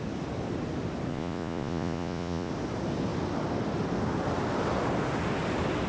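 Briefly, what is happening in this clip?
Ocean surf.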